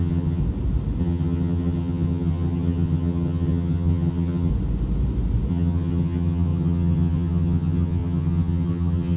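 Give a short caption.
Steady low rumble of an airliner's engines and airflow, heard from inside the passenger cabin in flight.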